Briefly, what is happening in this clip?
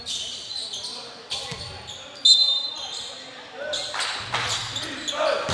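Basketball game in a gym hall: a ball bouncing on the hardwood court, brief sneaker squeaks and players' voices.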